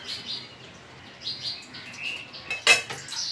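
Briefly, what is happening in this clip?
Dishes and utensils clinking, with birds chirping in the background.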